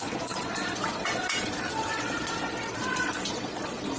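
A small steel bowl clinking against the metal spatula and pan, about five sharp clinks in the first second and a half, as garam masala paste is tipped and scraped into a pan of chicken curry.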